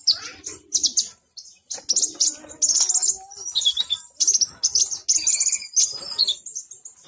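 A caged konin songbird singing steadily, in rapid runs of high chirps and trills with short breaks between them.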